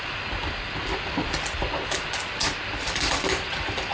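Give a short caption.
Cardboard trading-card box handled and opened by hand: scattered taps, clicks and scrapes of the cardboard.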